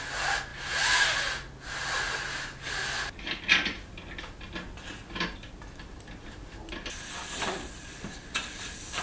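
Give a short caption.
Window-blind slats being dusted with a fluffy duster and wiped with a cloth: irregular brushing and rubbing noises with scattered light clicks of the slats.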